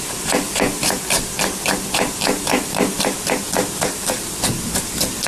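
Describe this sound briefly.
Knife chopping slim green peppers into rings on a wooden cutting board.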